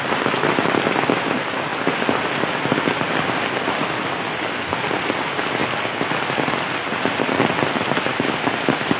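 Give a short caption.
Heavy rain falling on the leaves of trees and bamboo, a steady, dense hiss of countless drops.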